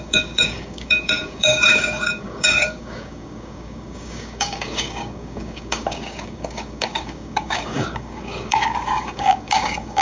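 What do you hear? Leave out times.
A metal utensil clinking and scraping against kitchenware, working sweetened condensed milk out of its can into a bowl of whipped cream.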